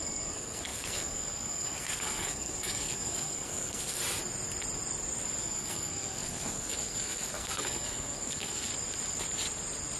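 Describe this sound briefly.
Insects chirring in a steady high-pitched drone.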